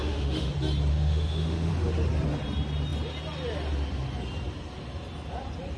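Street noise: a motor vehicle engine runs close by with a steady low hum, then fades over the last couple of seconds, with voices in the background.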